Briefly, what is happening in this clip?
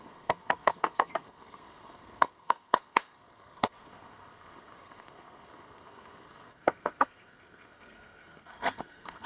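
Bamboo being worked with hand tools: groups of sharp knocks and taps, several quick strokes at a time with pauses between, each with a short hollow ring.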